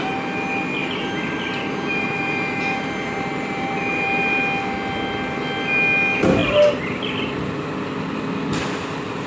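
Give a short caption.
A truck's hydraulic tail-lift raising its platform with a load.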